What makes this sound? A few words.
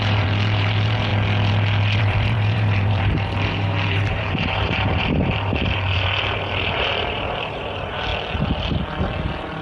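airplane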